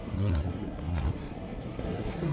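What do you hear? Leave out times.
Wind buffeting the microphone of a drone in flight.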